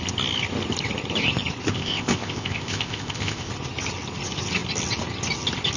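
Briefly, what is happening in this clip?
A group of puppies eating together from shared trays and bowls: a steady patter of lapping, chewing and smacking.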